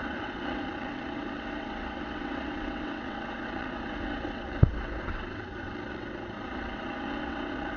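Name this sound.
ATV engine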